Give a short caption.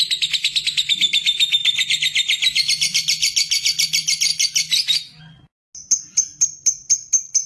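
Lovebird giving a long 'ngekek'.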